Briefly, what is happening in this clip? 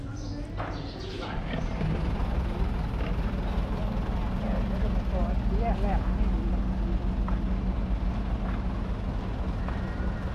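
Outdoor ambience with people talking in the background.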